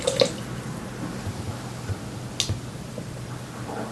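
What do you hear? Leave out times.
Water poured from a bamboo tea ladle into a cast-iron tea kettle.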